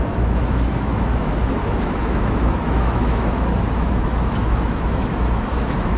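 City street traffic noise: a steady rumble of passing cars and road traffic, heaviest in the low end.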